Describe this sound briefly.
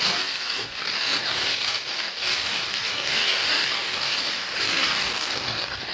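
Thick plastic mattress wrapping crinkling and rustling in irregular bursts as hands tear and pull it off a rolled, compressed foam mattress.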